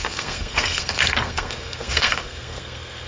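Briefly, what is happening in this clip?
Several soft, scattered clicks and short rustles over a faint steady low hum.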